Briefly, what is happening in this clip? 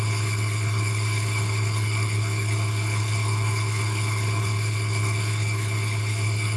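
CNC vertical milling machine running, its spindle driving a small tool that engraves into the top of a metal part: a loud, unbroken low hum with a steady high whine over it.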